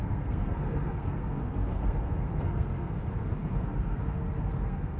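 Steady road noise of a car driving at highway speed, heard from inside the cabin: a continuous low rumble of tyres and engine.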